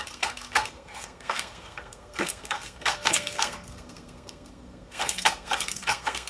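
Stiff folded paper crackling and clicking in quick, irregular bursts, busiest around two and a half to three and a half seconds in and again around five and a half seconds in.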